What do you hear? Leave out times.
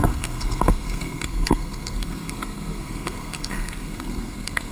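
Knocks and thumps of boots climbing from a snowy pier down into an inflatable boat.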